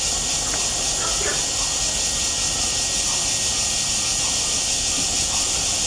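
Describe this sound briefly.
Aviary ambience: a steady high-pitched hiss.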